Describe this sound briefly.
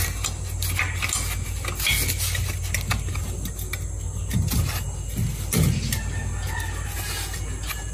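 Scattered metallic clicks and knocks as the loosened rear hub and wheel bearing assembly of a Honda City GM6 is handled and worked off the axle, over a low steady hum.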